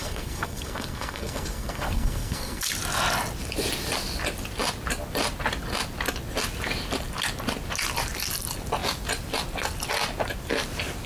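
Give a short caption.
A person eating Buldak bibimmyeon spicy cold noodles.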